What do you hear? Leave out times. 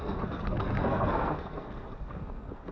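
Mountain bike riding down a wet, grassy singletrack: wind buffeting the camera microphone, with tyre noise and the bike rattling and knocking over bumps.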